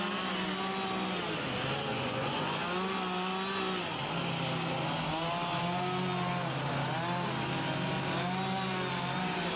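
Several gasoline chainsaws running at once, their engines revving up and down as carvers cut into logs.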